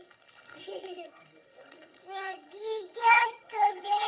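A toddler girl's high-pitched, singsong vocalizing without clear words: a few drawn-out syllables in the second half, the loudest near the end.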